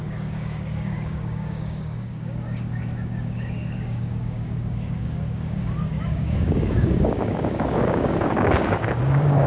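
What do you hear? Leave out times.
A car idling at a stop with a steady low hum.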